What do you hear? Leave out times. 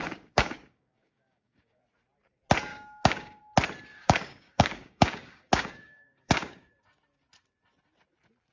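Pistol shots fired in quick strings of two to six with short pauses between, as shooters work through a practical shooting course.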